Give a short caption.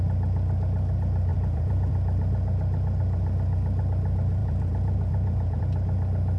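A Piper single-engine plane's piston engine and propeller running steadily, heard from inside the cockpit.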